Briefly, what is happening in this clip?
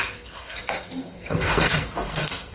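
A spoon scraping and clinking against a frying pan and a serving plate as gnocchi are dished up: short, irregular scrapes and clinks with pauses between.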